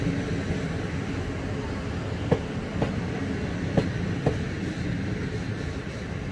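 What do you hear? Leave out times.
Railway passenger coaches rolling past on the track: a steady rumble of wheels on rail with sharp clicks, often in pairs, as the wheelsets cross rail joints.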